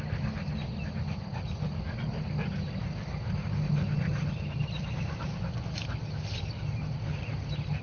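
A husky panting lightly over a steady low rumble, with two brief clicks about two-thirds of the way through.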